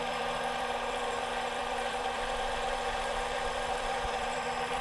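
Benchtop drill press running with a steady, even hum as a small bit drills into the punch-marked hole in a metal motor mounting plate.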